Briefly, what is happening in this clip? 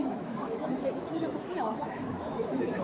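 Crowd of visitors chattering, many indistinct voices overlapping at once.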